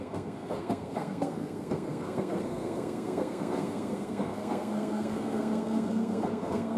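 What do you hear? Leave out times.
JR East 205 series electric commuter train pulling out and running past, with its wheels clicking over the rail joints and its motors humming, the hum rising a little in pitch as it gathers speed.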